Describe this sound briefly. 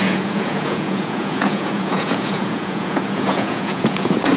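Light handling noises: a few small sharp clicks and soft rustles as a ribbon is pulled through a wooden ornament and a fabric ribbon is handled, over a faint steady hum.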